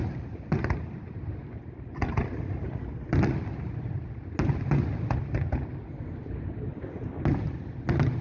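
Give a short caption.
Aerial firework shells bursting in quick, irregular succession.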